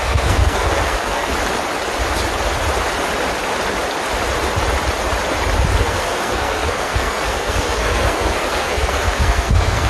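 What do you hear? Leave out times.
Small mountain creek running steadily, with an irregular low rumble of wind on the microphone that comes and goes.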